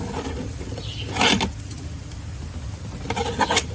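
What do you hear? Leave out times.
Fingers handling and bending thin jewelry wire: irregular small clicks, ticks and rustling scrapes, a few sharper clicks standing out, over a faint low hum.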